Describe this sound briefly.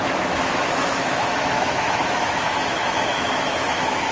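Truck crane's engine idling steadily.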